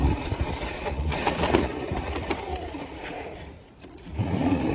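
Small motorbike engine running under way, with wind rushing on the microphone. The engine sound fades away shortly before three and a half seconds in, then picks up again.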